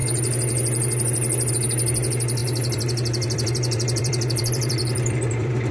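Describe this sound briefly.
Wood lathe running with a long drill bit in its headstock chuck, boring lengthwise into a turned wooden chair spindle: a steady motor hum throughout.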